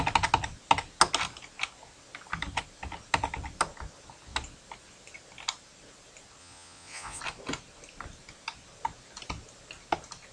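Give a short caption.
Computer keyboard keys tapped in short, irregular flurries of quick keystrokes with pauses between.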